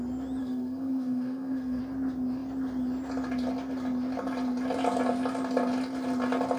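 LG front-load washing machine filling at the start of a cycle: water rushing and splashing into the drum over a steady machine hum. The splashing grows louder about halfway through.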